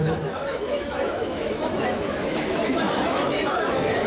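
Many people chattering at once in a large room, voices overlapping with no single speaker standing out; a man's voice finishes a word right at the start.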